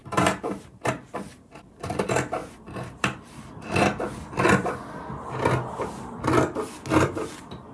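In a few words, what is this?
scissors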